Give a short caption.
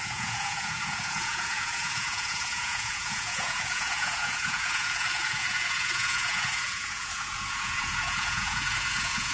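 Steady hiss of car tyres spraying through water on a rain-soaked road, mixed with the rain itself.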